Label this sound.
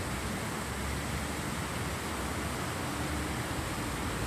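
fountain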